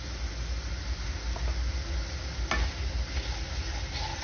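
Diced potatoes in poppy-seed paste sizzling steadily in oil in a non-stick pan, with a wooden spatula stirring and scraping against the pan. A few sharp knocks start a little past halfway and bunch up near the end.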